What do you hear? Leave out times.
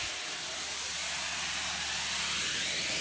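Carpet-cleaning extraction vacuum rushing through a flat sub-surface extraction tool pressed onto wet carpet.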